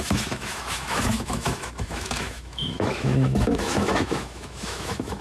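Cardboard shipping box being opened by hand: flaps lifted and folded back, with rustling scrapes and a few sharp knocks of cardboard, the loudest about two and a half seconds in.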